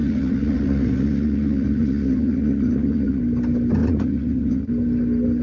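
A steady low mechanical hum, like a small appliance or motor running, with a faint click about three and a half seconds in.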